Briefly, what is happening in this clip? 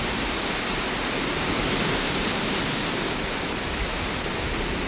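Steady rushing outdoor noise on a camcorder microphone.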